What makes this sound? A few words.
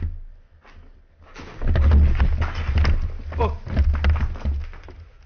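handling noise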